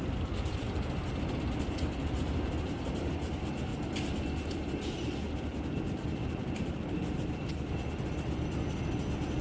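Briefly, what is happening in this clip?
Diesel locomotives, Ohio Central GE B23-7R units, rolling slowly past with a steady low engine rumble and scattered clicks from the wheels.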